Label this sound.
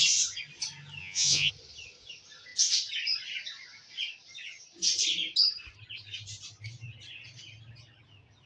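budgerigar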